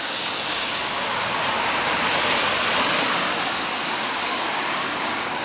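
A passing vehicle: a rushing noise that builds over about three seconds and then eases slightly.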